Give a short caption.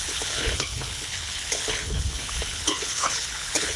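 Fish heads tipped into a karai of spiced potatoes, sizzling as they fry in oil, with a metal spatula scraping and knocking against the pan as it stirs them.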